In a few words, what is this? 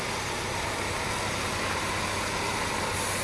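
truck engine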